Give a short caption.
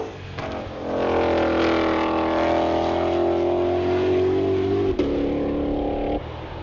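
The Mustang GTD's 5.2-liter supercharged V8 running hard at racing speed, revving up through the gears with the pitch climbing and holding, in several shots cut together.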